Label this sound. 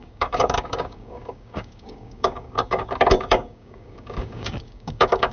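metal parts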